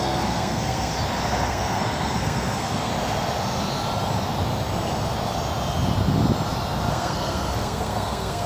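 The electric motor and propeller of an E-flite UMX Yak 54 micro RC plane, whining faintly as the plane flies overhead, over a steady rushing noise. There is a brief louder low rumble about six seconds in.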